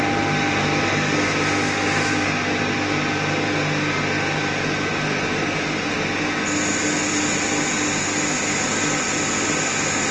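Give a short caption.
1512F3 CNC vertical turret lathe running with its faceplate table turning: a steady mechanical hum with several constant whining tones.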